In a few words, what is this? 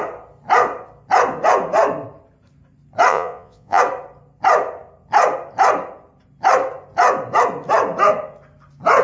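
dog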